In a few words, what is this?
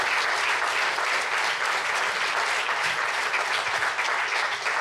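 applause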